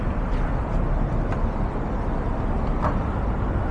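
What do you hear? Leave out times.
Steady rumble of downtown street traffic heard while walking.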